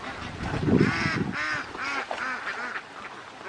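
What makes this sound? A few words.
duck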